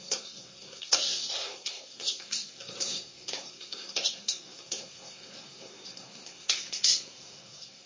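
Metal spatula scraping and knocking against a coated kadai while onions, green chillies and curry leaves are stirred in hot oil, with a faint sizzle underneath. The scrapes come irregularly, loudest about a second in and again around seven seconds in.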